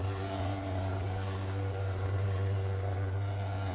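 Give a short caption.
Portable pulse-jet thermal fogging machine running steadily as it blows fog: a low, even buzzing drone with a stack of overtones.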